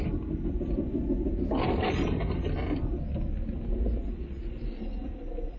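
Jeep Wrangler Rubicon crawling slowly over a snowy trail, heard from inside the cab: a steady low engine and drivetrain rumble, with a brief scrape about two seconds in.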